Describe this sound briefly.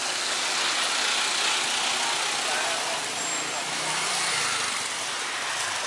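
Street traffic.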